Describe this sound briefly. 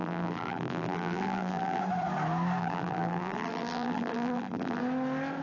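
A Nissan 350Z and a Toyota 86-type coupe doing donuts: their engines rev up and down over and over while the spinning tyres screech, loud throughout.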